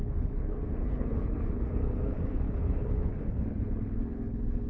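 Yamaha Ténéré 700 parallel-twin motorcycle engine running under way, with a steady low rumble of wind and road. The engine note drops about three and a half seconds in as the bike slows or shifts.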